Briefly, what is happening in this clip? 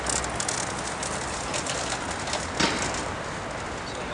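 Outdoor town-street ambience: a steady background hiss with a few sharp clicks and knocks.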